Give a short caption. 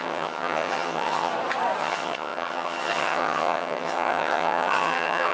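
Crowd chatter: many people talking at once in a steady, loud babble, with no single voice standing out.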